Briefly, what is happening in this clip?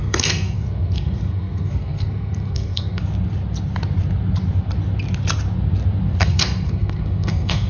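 Snap-on lid of a plastic slime tub being pried open.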